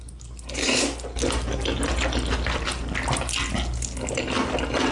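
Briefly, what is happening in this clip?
Slurping of black bean sauce noodles.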